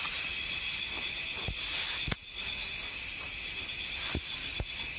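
A steady chorus of night insects, shrill and unbroken, with four sharp clicks or knocks. The loudest click comes a little over two seconds in and briefly drops the level.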